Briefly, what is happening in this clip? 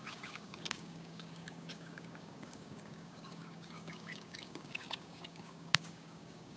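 Raccoon chewing and biting grapes: scattered sharp clicks.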